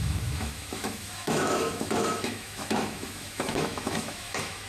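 A spatula stirring and scraping a dry vegetable stir-fry in a metal kadai, knocking against the pan about six times, the loudest stroke about one and a half seconds in.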